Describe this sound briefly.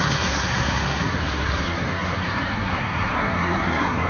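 Roadside traffic noise: a steady low rumble of vehicle engines and tyres.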